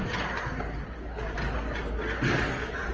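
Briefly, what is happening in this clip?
Cleaver chopping fish on a thick wooden chopping block: several scattered sharp knocks, with voices in the background.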